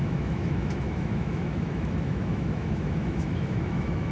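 Steady low rumble of airliner cabin noise, with a few faint clicks from a baby bassinet being handled.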